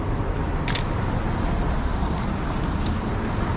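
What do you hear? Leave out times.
Steady city street traffic noise, with three sharp clicks of a Sony A7R2 camera's shutter spread across it.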